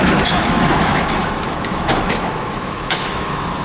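Sectional garage door being pushed up by hand, a steady rolling rumble with scattered clicks from its rollers and tracks.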